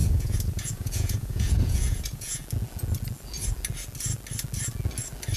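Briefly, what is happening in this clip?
Cumin and nigella seeds being stirred and scraped around a small steel tadka pan as they finish roasting over the gas flame: an irregular run of light scraping and clicking.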